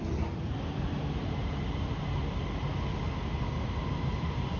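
Hyundai Rotem driverless metro train moving through an underground station, heard as a steady low rumble. A faint steady whine joins it about two seconds in.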